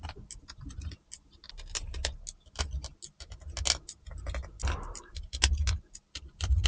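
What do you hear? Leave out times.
Irregular light clicks and ticks of a 00 Phillips precision screwdriver backing out the tiny keyboard screws of a MacBook Air, with dull low handling bumps in between.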